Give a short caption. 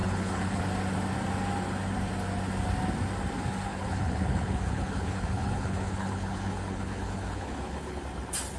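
Heavy diesel earthmoving-machine engine running steadily at constant speed, with a deep, even hum.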